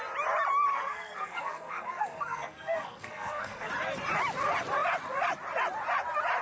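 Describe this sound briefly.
Many harnessed sled dogs yelping and barking all at once in a dense, continuous clamour, the excited din of a team eager to run at a race start.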